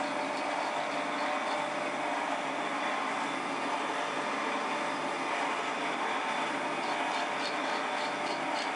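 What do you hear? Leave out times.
Taig mini lathe driven by a Shopsmith motor, running steadily with a steady whine and its spindle and chuck spinning.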